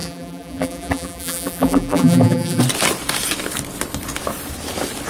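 Crinkling and rustling of the thin foam wrap around a boxed Blu-ray player as hands handle and pull it in the cardboard box, with scattered small clicks and taps.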